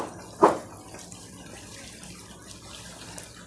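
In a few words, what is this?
footsteps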